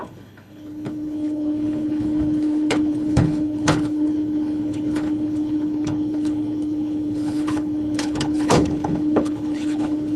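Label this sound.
trolling motor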